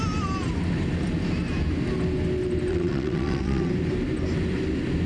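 Boeing 787-8 cabin noise as the airliner slows after touchdown and turns off the runway: a steady low rumble of the engines and wheels. A few short high-pitched wavering sounds break over it, one about half a second in and another near the end.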